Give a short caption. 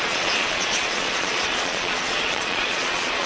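Dense, steady din of a huge flock of wild budgerigars chattering in flight, an even hiss with no single call standing out.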